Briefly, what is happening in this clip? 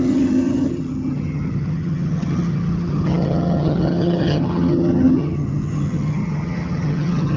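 2012 Kawasaki KX250F's four-stroke single-cylinder engine heard on board while riding a motocross track, the engine note repeatedly rising and falling as the throttle opens and shuts through the gears.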